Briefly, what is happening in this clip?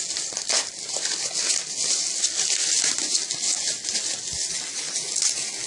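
Packaging crinkling and rustling as it is handled, with many irregular sharp crackles.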